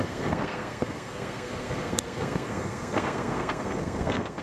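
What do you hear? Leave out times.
Wind buffeting the microphone in irregular gusts over the steady hum of the Interislander ferry's engines.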